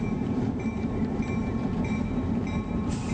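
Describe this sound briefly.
EMD SW8 switcher locomotive running down the track, its eight-cylinder 567 diesel working steadily under the rolling of the wheels on the rails.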